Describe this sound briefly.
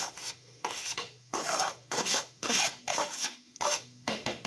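Metal spoon scraping and clinking against a stainless steel bowl and a plastic blender jar as soaked bulgur wheat is spooned into the blender.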